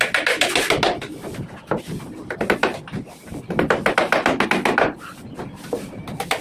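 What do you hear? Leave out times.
Hammer tapping on wooden shuttering boards over a brick wall, in four quick runs of light, rapid taps with short pauses between.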